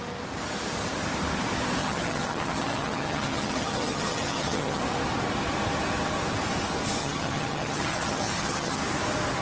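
Automatic wood panel jointing and cutting line running: a steady, loud machine noise from motors and dust extraction, with faint steady hums. It swells up over the first second or so.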